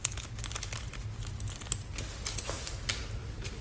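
Irregular crinkling and rustling of packaging handled by gloved hands, with scattered sharp little clicks, over a steady low hum.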